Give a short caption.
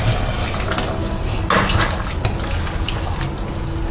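Metal ladle clinking against a stainless steel soup pot while stirring and scooping, with a few sharp clinks spread out.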